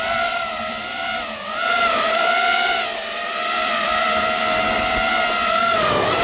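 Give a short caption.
A vehicle engine revving hard: a high whining note that rises and falls over and over.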